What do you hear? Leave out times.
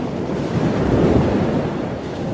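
Sea waves washing, rising and falling in slow swells of noise.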